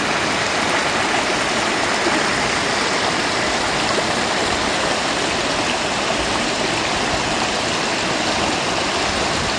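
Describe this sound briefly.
Shallow rocky mountain stream running over stones in small riffles: a steady, unbroken rush of water.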